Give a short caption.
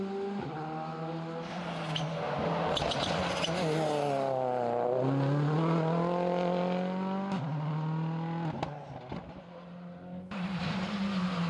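Škoda Fabia Rally2 rally cars driving a stage at speed, heard in several short clips in a row: engines revving up and dropping back through quick gear changes, with a few sharp cracks from the exhaust.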